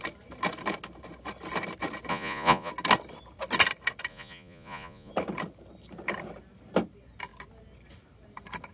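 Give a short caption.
Hard plastic clicking and clattering as a toy side-loader garbage truck's lifting arm is worked by hand and toy wheelie bins are knocked and set down.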